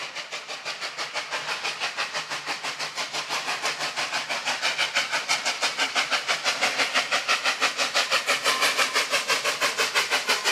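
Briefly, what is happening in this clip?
Ex-South African Railways NG G16 Beyer-Garratt steam locomotive NG129 approaching and passing under steam, its exhaust beating fast and evenly.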